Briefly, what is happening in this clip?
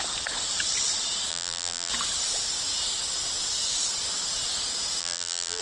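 A sit-on-top kayak moving down a river.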